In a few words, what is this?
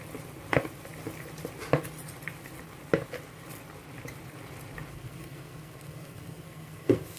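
frying pan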